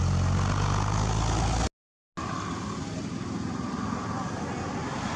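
A steady low engine hum, like a vehicle idling, that stops at a half-second dropout of total silence about one and a half seconds in; after it only an even outdoor background hiss remains.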